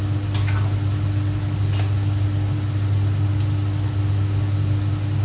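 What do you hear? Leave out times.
Stirring and frying on a stove: a spoon clinks now and then against a pot of macaroni, over the hiss of onions frying in a wok and a steady low hum.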